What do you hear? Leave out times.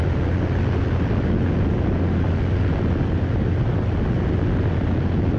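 Robinson R22 helicopter in steady flight, heard from on board: the engine and rotor make a constant low drone, unchanging throughout.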